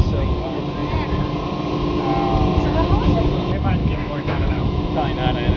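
Strong sea wind buffeting the camcorder microphone in an irregular low rumble, with a steady hum underneath.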